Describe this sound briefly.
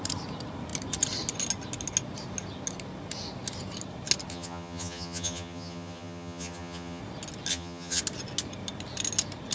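Metal ring of a Hanayama Cast Box puzzle clinking and rattling against the cast metal cube as it is turned and pushed through by hand, in scattered light clicks.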